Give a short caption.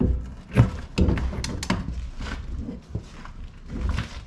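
Irregular metal clicks and clinks of a wrench working on the bolts that hold a front wheel bearing hub to the steering knuckle, as they are tightened to torque.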